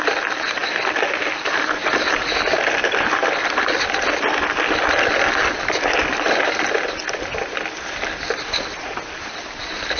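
Bicycle tyres rolling over a rough dirt and grass track, with crackling, small clicks and rattles from the bike, picked up by a camera mounted on the handlebar. Louder through the middle, easing off near the end.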